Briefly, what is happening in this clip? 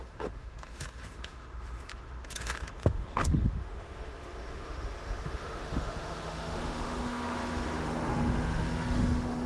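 Clicks and rustles of fishing line, a hook and plastic tackle packets being handled while a knot is tied.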